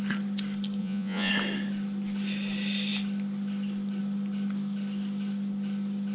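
A steady low hum on one unchanging pitch, with two faint soft hissing sounds about one and a half and two and a half seconds in.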